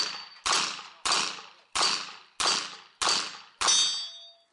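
Stock revolver firing a rapid string of about eight shots, one roughly every 0.6 s, at steel targets; the last two or so are followed by a clear metallic ring of struck steel plates.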